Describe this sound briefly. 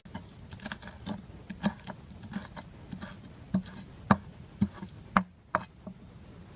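A cleaver chopping through rolled green leaves and striking a wooden chopping board.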